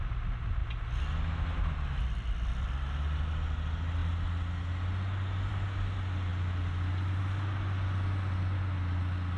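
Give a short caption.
JCB Fastrac tractor's diesel engine running steadily under load as it pulls a five-furrow reversible plough through the soil.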